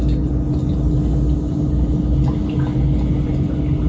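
Modelo Especial lager poured from its can into a glass: a faint, steady trickle of liquid with the beer fizzing as it fills.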